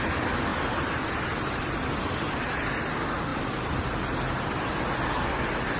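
Steady road traffic noise from cars passing on a multi-lane avenue.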